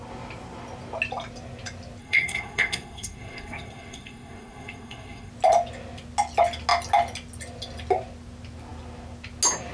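Glass test tube clinking and tapping as it is handled and shaken to dissolve ferric ammonium sulfate crystals in water, with scattered sharp taps and a quick cluster of them about five and a half to seven seconds in.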